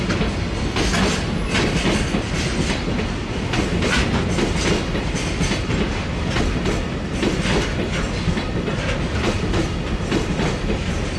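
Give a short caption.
JR Freight EH200 'Blue Thunder' electric locomotive passing.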